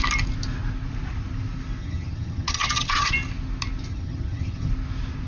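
Small clicks and rustles of hands handling a glass disc and a thin fibre strand on a rusty steel vessel: a few quick clicks just after the start, a denser run of sharp clicks about two and a half seconds in, and a single tick a second later.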